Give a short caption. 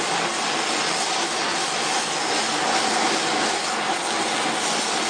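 CO2 laser cutting machine running while it drills rows of small holes in leather: a steady hiss with a faint steady tone beneath it.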